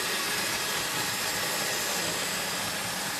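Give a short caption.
Model railway steam locomotive and its coaches running on the track: the steady whir of the small electric motor and the rumble and clicking of wheels over the rails.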